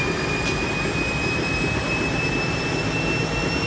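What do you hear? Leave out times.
Nautilus T916 treadmill running unloaded with its motor hood off: the drive motor, front roller and belt run with a low rumble and a thin whine that slowly rises in pitch as the speed climbs toward 12 mph. This is the typical sound of the machine working normally.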